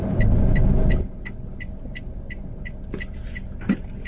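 Inside a moving car: a low engine and road rumble, loud for the first second and then dropping away. Under it a steady high tick repeats about three times a second, and there is one sharp click just before the end.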